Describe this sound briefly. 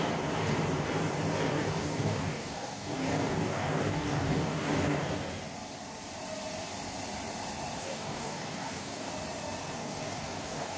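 MaxiS automatic carpet washing machine running: its rotating brush discs scrub a wet rug under water spray, a continuous mechanical drone with hissing water.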